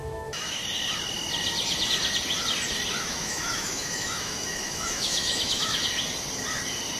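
Outdoor nature ambience: a steady high-pitched drone of insects such as crickets, with birds chirping over it at short intervals and two short stretches of rapid trilling, one early and one in the second half.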